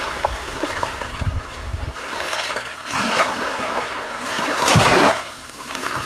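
Shallow water sloshing and splashing around hands and a sea trout being released back into the sea, in several short surges, the loudest about four and a half seconds in.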